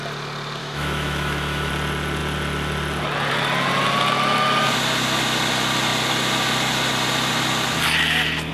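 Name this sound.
generator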